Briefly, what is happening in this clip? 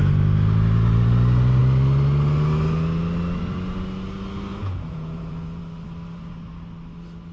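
Yamaha XSR900's three-cylinder engine accelerating, its note rising through several gears with a drop in pitch at each shift.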